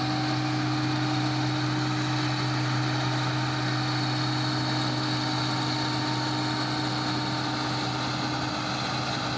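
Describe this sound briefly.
Combine harvester with a straw-collecting (toori) system running steadily as it works the field.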